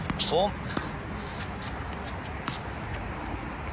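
A served tennis ball's sharp knocks as it lands and bounces on the hard court: three short impacts, the loudest about a second in and a faint one near the three-second mark.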